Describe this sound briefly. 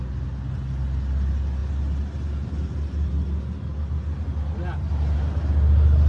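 Low, steady rumble of car engines and traffic heard from inside a car cabin.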